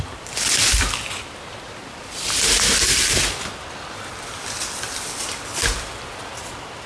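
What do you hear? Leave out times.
A partly peeled log being dragged by hand over the forest floor, scraping through leaves and dirt in several short bursts with pauses between.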